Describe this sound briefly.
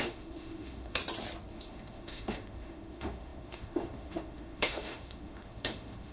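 Metal spatula scraping and clinking against a metal kadai as a thick jackfruit, potato and fish-head curry is stirred.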